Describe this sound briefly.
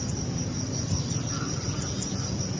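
Insects chirping in a steady, high-pitched, finely pulsed drone.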